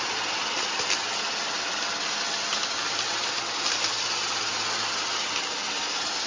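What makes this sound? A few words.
vacuum cleaner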